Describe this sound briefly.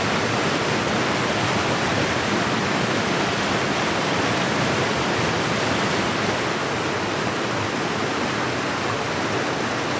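Small waterfall cascading over rocks.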